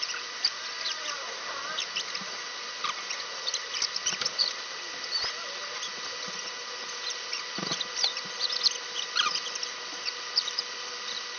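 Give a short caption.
Pencil scratching and tapping on sketchbook paper.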